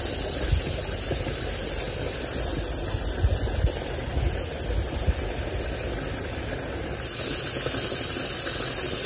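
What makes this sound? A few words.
waterfall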